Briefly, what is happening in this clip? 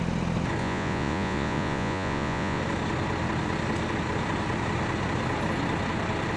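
Fire trucks' engines running steadily at a low hum, the pitch and level shifting abruptly a few times.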